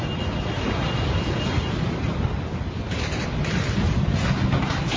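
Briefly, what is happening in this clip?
Loud, steady rumble and hiss of wind buffeting a phone microphone, mixed with road traffic and truck noise.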